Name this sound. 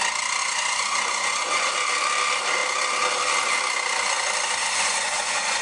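power tool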